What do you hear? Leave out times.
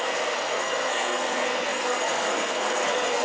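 Passenger train running into the station.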